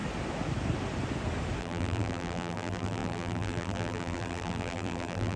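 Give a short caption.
Whitewater rapids rushing steadily, a constant even wash of water noise.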